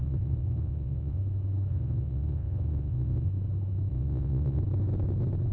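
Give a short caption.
A steady low rumble.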